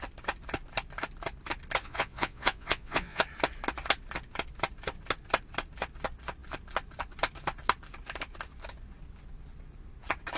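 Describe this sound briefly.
Tarot cards being shuffled overhand by hand.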